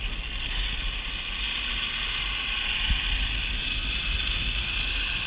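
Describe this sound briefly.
Zipline trolley pulleys rolling along the steel cable.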